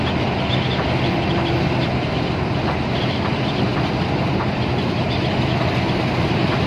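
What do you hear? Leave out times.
Cabin noise inside a coach cruising at highway speed: a steady engine drone with tyre and road noise, unchanging throughout.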